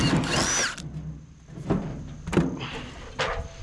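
Cordless impact driver hammering a door hinge bolt loose for about a second, its pitch rising and falling. A few short sharp knocks follow.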